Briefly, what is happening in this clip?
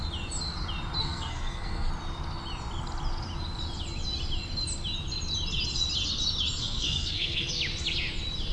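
Woodland birdsong: many small birds chirping and twittering.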